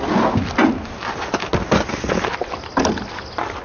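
Camping gear being handled and unloaded from a pickup truck's bed: a string of knocks and clunks with some rustling in between, the sharpest about a second in.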